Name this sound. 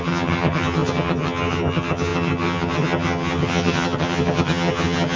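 vehicle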